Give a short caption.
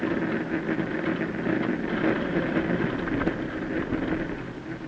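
Citroën C2 VTS rally car's 1.6-litre four-cylinder engine heard from inside the stripped cabin, driven hard on a gravel stage, with a steady hiss of gravel under the car.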